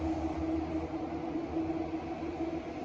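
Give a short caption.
Kawasaki & CRRC Sifang CT251 metro train heard from inside the passenger car while running between stations: a steady rumble of wheels and running gear with a continuous hum.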